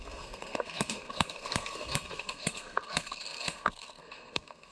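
A string of irregular sharp clacks, about two or three a second, over a faint hiss.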